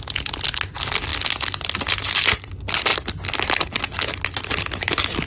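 Foil Pokémon trading-card booster pack being torn open and crinkled by hand: a run of crackling rips and crinkles, the loudest about two seconds in.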